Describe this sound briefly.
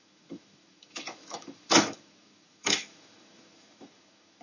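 Amiga 1000 internal 3.5-inch floppy drive reading the Kickstart disk.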